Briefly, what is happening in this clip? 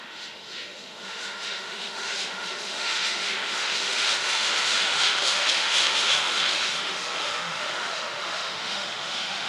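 Air Tractor AT-802AF Fire Boss single-engine turboprop running on the runway, a steady engine sound with a faint, slowly falling whine.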